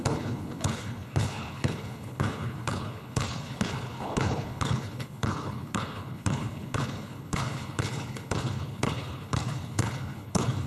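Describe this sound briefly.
Basketballs dribbled hard on a sports-hall floor.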